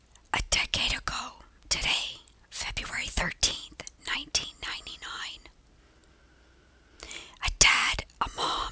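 Whispering voice in short, breathy phrases, with a pause of about a second and a half past the middle.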